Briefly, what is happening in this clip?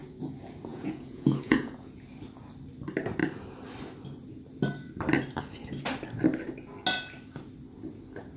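A metal fork tapping and scraping irregularly against a plastic plate as a small child eats pasta, about ten short clicks and scrapes.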